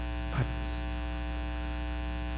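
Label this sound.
mains hum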